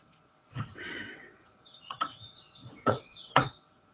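Sharp clicks on a computer keyboard, about five spread over a few seconds.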